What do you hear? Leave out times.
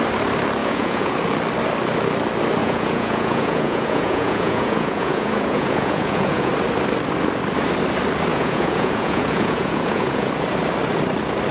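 Engine sound of a Fairchild C-119 Flying Boxcar's twin radial piston engines running with the propellers turning, played by the scale model's built-in sound system.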